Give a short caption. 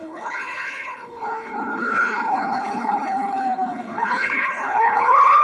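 Cats yowling at each other face to face.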